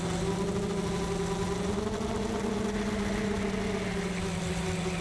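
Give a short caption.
Electric motors and propellers of a small camera drone humming steadily at a few close pitches, which shift up and down a few times as the throttle changes.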